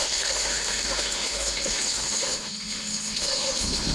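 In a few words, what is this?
pouring water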